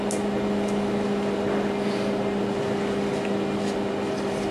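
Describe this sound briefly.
Steady electrical machine hum with a faint hiss, with a few faint light clicks.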